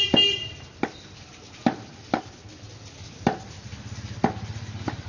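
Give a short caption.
A heavy butcher's knife chops beef against a round wooden chopping block.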